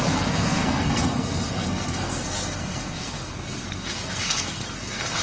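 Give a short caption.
Steady outdoor rumble like road traffic.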